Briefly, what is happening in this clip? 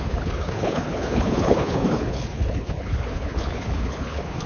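Wind buffeting the microphone over sea waves washing against shoreline rocks.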